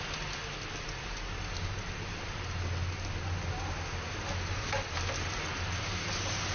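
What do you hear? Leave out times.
Egg omelette with spring onions frying in oil in a pan: a steady sizzle with occasional sharp pops.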